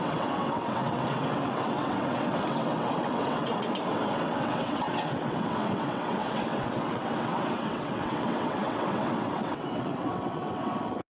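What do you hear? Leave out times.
Steady noisy background of a busy street food stall.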